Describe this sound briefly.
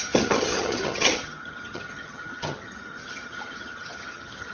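Kitchen clatter of dishes and cutlery being handled, coming in scattered bursts.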